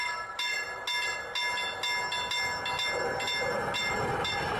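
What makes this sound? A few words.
crossing bell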